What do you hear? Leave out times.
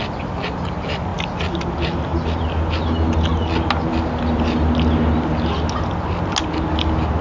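Eating boiled blood cockles: chewing, with sharp clicks as the shells knock against each other and against the metal tray while cockles are picked out. A low hum comes and goes underneath.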